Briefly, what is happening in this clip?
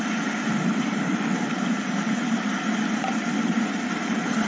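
Steady rush of a whitewater river's rapids.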